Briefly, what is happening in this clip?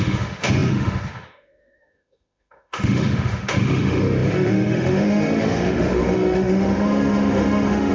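Petrol brush cutter engine, which had been refusing to start, being started.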